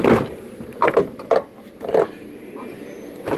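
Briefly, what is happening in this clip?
Handling noise from someone moving about with a removed plastic door trim panel: about eight short, irregular knocks and scuffs.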